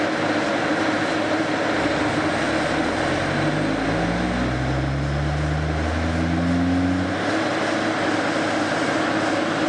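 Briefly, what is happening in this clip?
Vibroseis seismic trucks running their diesel engines steadily.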